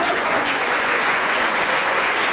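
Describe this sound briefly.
Live audience applauding steadily in response to a punchline.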